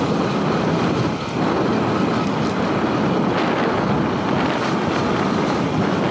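Wind rushing over the microphone of a camera on a moving motorcycle, mixed with the bike's running noise, as a steady, loud rush with a brief dip about one and a half seconds in.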